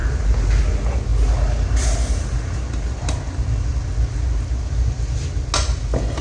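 Gas burner flame giving a steady low rumble under a pan of simmering sauce. A spatula stirs and scrapes in the pan, knocking sharply against it twice about three-quarters of the way through.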